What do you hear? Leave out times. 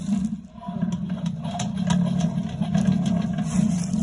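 Hand-cranked stainless steel honey extractor being spun to fling honey out of the comb frames.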